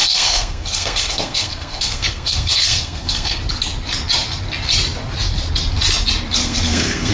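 Claws of two Shiba Inus clicking and scrabbling on a hardwood floor as they scuffle, in irregular quick runs of light clicks.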